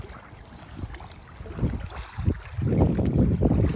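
Wind buffeting the microphone: an uneven low rumble that comes and goes, loudest in the last second or so.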